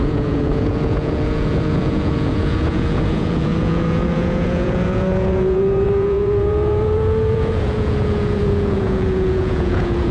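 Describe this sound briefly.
A vehicle engine running continuously on a race track.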